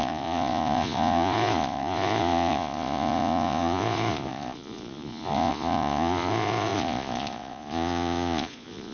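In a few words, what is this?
two-stroke engine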